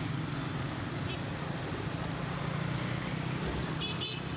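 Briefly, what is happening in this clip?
Motorbike street traffic: small engines running and passing.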